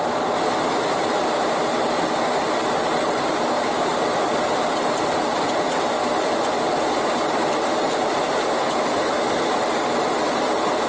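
Steady cockpit noise of a Boeing 737 in flight: an even rush of airflow, with no change in level.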